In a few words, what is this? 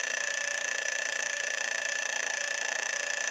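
alarm clock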